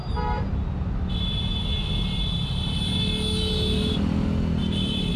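Road traffic with a steady low engine rumble and vehicle horns: a short honk just after the start, then a high-pitched horn held for about three seconds, and another brief high honk near the end.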